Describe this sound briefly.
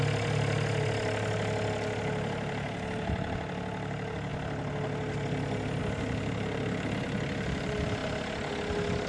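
2008 John Deere 4105 compact tractor's Yanmar three-cylinder turbo diesel running steadily as the tractor drives, with a steady whine above the engine note.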